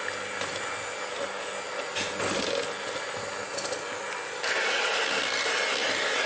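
Electric hand mixer running, its wire beaters whisking cocoa muffin batter in a stainless steel bowl. It switches on suddenly and gets louder about four and a half seconds in.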